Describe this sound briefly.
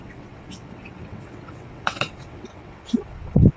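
Close-up eating sounds: chopsticks clicking and scraping against a stainless steel bowl of rice, with chewing in between.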